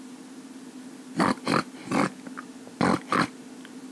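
Pig oinks: five short grunts, three in quick succession and then two more, over a steady low hum.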